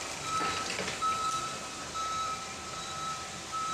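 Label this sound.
forklift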